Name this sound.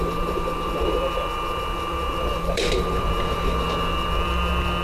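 clicks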